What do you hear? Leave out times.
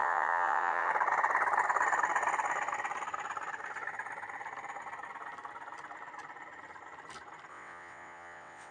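Sound decoder in a Bachmann Class 20 model locomotive playing the English Electric diesel engine under load through a small speaker in the nose.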